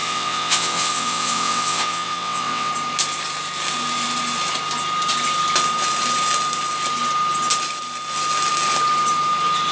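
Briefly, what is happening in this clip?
Stick-welding arc from a small red mini welding machine, crackling and sputtering as the rod burns along steel wire mesh.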